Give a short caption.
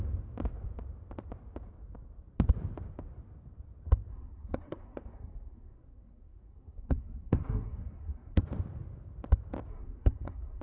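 Aerial firework shells bursting in quick succession.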